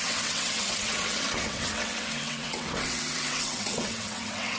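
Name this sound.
frying chicken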